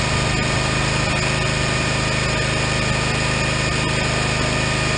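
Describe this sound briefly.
Regon R1 firewood processor running steadily at constant speed.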